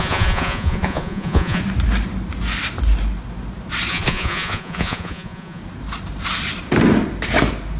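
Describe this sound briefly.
Cardboard gift box and card packaging being handled by hand: intermittent rustling, sliding and scraping of card.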